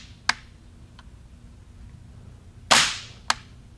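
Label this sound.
airsoft gun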